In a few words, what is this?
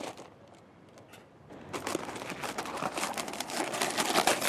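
wrapping paper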